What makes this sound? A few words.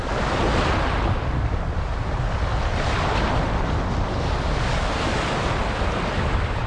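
waves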